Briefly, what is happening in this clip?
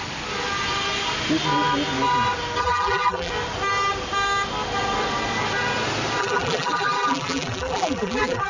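Many car horns honking at once in long, overlapping blasts of different pitches, sounded in protest by a slow convoy of cars, over the low rumble of traffic.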